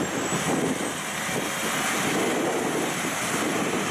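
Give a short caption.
Heavy trucks' diesel engines running as they pull through a turn and drive past one after another, the engine note rising and falling as they accelerate and change gear.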